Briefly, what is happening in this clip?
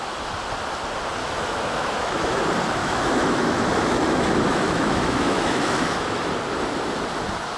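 Ocean surf washing over and around shoreline rocks, with wind buffeting the microphone.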